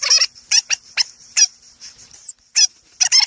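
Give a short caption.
Dry, stiff scrub scratching and rustling against clothing as a person pushes through it on foot: quick, irregular scrapes and crackles, one after another.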